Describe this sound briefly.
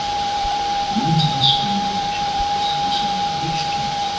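A steady single-pitched tone, held unchanged, over faint low murmuring voices in the room.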